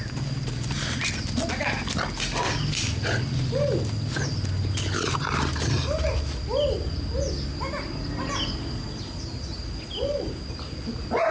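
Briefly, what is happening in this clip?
Rottweiler barking.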